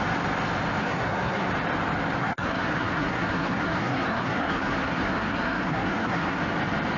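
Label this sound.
truck engine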